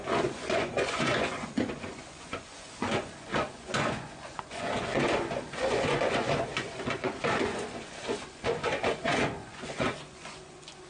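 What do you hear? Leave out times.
Irregular knocking and clattering with scraping and rustling, as a caver's gear, helmet and a plastic drum bump against a metal bar gate.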